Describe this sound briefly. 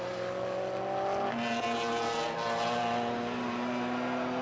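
Several drift cars, including a Nissan Silvia, with their engines revving hard and their pitch rising and falling as they slide through a corner.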